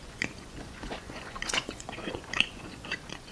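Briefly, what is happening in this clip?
Staged eating sounds of biting into and chewing the clay burger.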